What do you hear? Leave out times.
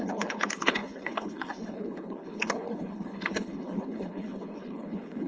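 Computer keyboard typing in irregular runs of clicks, heard through a video-call microphone over a steady low hum.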